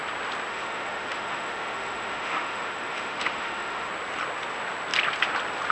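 A deer's hooves stepping on dry soil, mud and twigs: scattered soft ticks and crackles, bunched together near the end, over the steady hiss of a trail camera's microphone.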